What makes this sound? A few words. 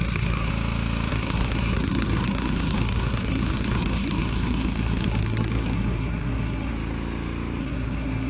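lawn tractor engine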